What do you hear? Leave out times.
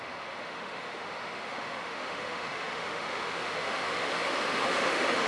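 DD51 diesel locomotive running slowly past, hauling a rake of unpowered Seibu electric cars.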